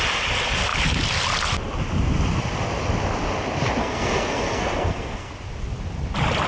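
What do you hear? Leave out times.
Wind buffeting a camera microphone over breaking surf on a beach, as a steady rumbling rush.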